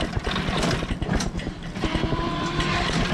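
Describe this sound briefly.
Auto-rickshaw riding along a rough road: the body and canopy rattle and clatter over low road rumble.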